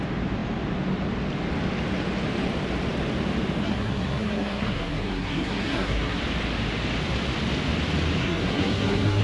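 Steady city traffic noise, an even wash of sound with a low engine hum beneath it.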